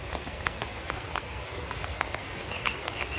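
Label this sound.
water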